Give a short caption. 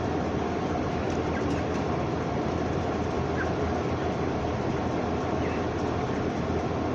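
Steady din inside a broiler house: a continuous machine-like rumble, typical of the house's ventilation fans, mixed with the massed murmur of a large flock of broiler chickens, with a few faint chirps standing out now and then.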